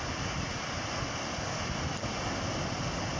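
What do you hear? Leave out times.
Ocean surf breaking on a coral reef: a steady rushing wash of waves, with wind buffeting the microphone.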